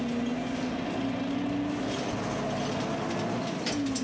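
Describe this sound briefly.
Route bus engine running as the bus drives along the road, heard from inside the cabin as a steady drone.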